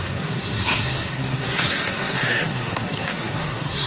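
A woman gulping and swallowing wine under duress, with soft breaths and small mouth clicks over a low steady hum.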